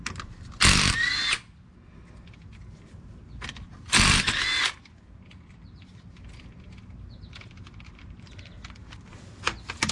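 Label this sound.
power tool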